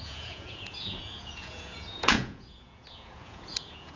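The door of a 1955 Chevrolet Bel Air two-door is shut once with a single solid slam a little over two seconds in. Birds chirp faintly in the background.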